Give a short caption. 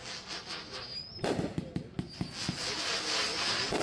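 36-shot 500g fireworks cake firing: shots thump out of the tubes, each climbing with a high screeching tail and bursting into quick cracks.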